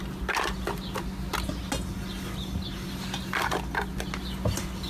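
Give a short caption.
Soft scattered rustles and crinkles of crumbled vegan chicken being spread by hand in a disposable aluminium foil pan, over a steady low hum.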